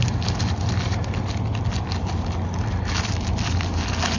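Small zip-lock plastic bag crinkling and rustling as it is handled, in irregular short crackles, over a steady low hum.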